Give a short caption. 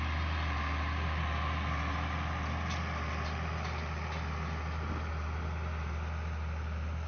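Ford 7810 III's 6.6-litre six-cylinder diesel running steadily under load as the tractor pulls a disc harrow through the field.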